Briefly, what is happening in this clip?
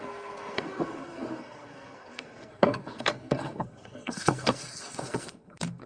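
Pine boards and cut chair-leg pieces knocked and set down on a wooden worktable.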